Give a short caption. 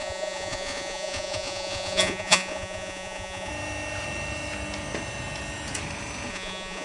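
Hydraulic hose crimping machine running, its electric motor and hydraulic pump humming steadily as the dies press a fitting onto a hose.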